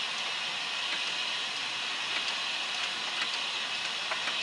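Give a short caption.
A steady, loud hiss, like rushing air, with a few faint scattered clicks as the engine is turned over by hand with a long wrench.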